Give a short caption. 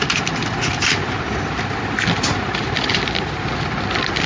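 Packets of colouring supplies being handled.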